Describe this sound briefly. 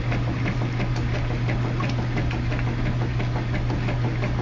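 Top-loading washing machine agitating a load in soapy water during the wash stage: a steady motor hum with the churn of water and fabric.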